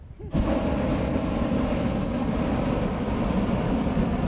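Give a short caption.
Hot-air balloon propane burner firing.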